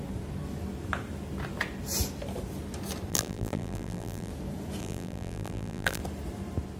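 A steady low hum with a scattering of short, light clicks and taps.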